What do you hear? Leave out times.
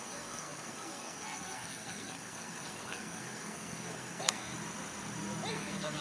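Football match sounds on a grass pitch.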